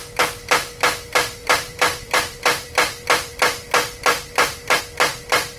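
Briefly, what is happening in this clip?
Mortar jolting table compacting fresh cement mortar in a steel three-prism mold.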